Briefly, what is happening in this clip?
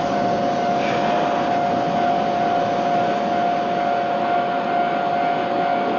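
A W7 series Shinkansen train pulling out of the station: a steady electric running hum over the rumble of wheels on rail, with two steady motor tones.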